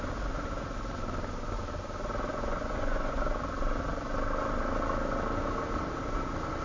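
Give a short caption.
Yamaha Serow 250's air-cooled single-cylinder engine running steadily at low speed, a constant hum over a low rumble.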